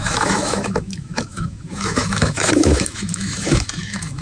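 A child chewing a gritty mouthful from a sugar-scrub kit, with small irregular crunches close to the microphone and one louder knock about three seconds in.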